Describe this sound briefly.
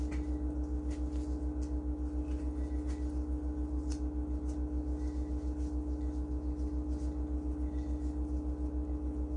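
A steady electrical machine hum with a fast, even pulse, under light rustling and scattered small clicks of gloved hands handling gauze and dressing wrappings.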